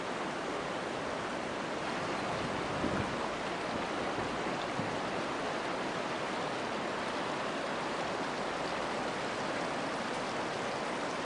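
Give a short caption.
Swollen Jizera river in flood.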